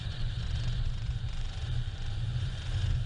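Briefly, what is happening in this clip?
Steady, loud low rumble of a car driving along an asphalt road. Wind and tyre noise dominate, picked up by a camera mounted on the outside of the car.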